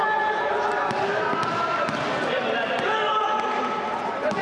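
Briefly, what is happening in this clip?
A basketball bouncing on a court, irregular sharp thuds over the overlapping voices of players and spectators.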